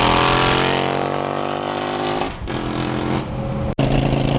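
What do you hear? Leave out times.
Suzuki TL1000R V-twin motorcycle accelerating hard through the gears, heard from a following car: the engine note rises in pitch and drops back at each shift, again and again.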